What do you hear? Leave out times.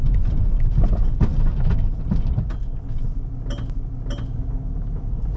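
Car crawling over a rough, rocky dirt track: low engine and tyre rumble with creaks, rattles and knocks from the suspension and body.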